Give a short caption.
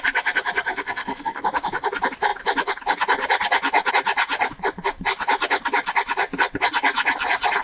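Ballpoint pen hatching on paper: rapid, repeated back-and-forth scratching strokes.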